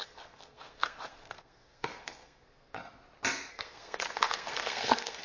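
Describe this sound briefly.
Plastic bag of hotcake mix crinkling and rustling as it is handled and opened, with many small crackles and clicks.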